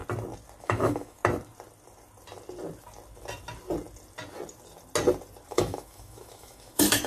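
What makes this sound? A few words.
frying pan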